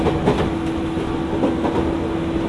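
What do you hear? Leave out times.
Jōmō Electric Railway 700 series electric train (ex-Keio 3000 series) running between stations. Its wheels clack over rail joints, under a steady low hum that comes and goes.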